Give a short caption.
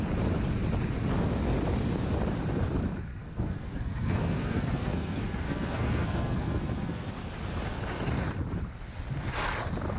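Wind buffeting a body-mounted action camera's microphone while skiing downhill, a steady loud rush mixed with skis running over packed snow.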